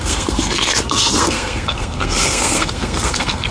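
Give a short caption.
Several people eating braised spicy seafood with chopsticks from bowls: chewing and slurping, with many short clicks of chopsticks on bowls and a few louder slurps. A steady low rumble runs underneath.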